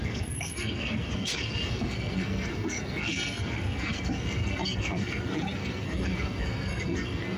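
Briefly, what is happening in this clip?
Arriving passenger train's coaches rolling slowly past: a steady rumble of wheels on rail with repeated clacks over the rail joints and short wheel squeals now and then.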